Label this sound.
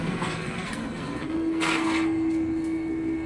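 crane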